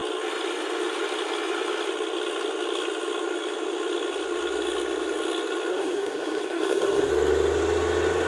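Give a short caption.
Borewell drilling rig running with a loud, steady rattling machine noise.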